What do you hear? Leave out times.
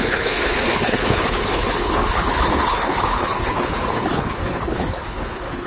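A Northern Class 170 Turbostar diesel multiple unit moving past along the platform.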